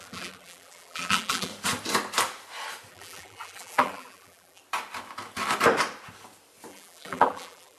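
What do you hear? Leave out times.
A chef's knife cutting and peeling a pear on a bamboo cutting board: irregular slicing and scraping strokes through the fruit, with the blade tapping the board.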